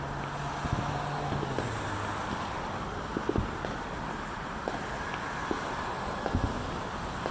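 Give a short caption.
Fireworks going off, a dozen or more sharp bangs at irregular intervals, over the steady hum of passing car traffic.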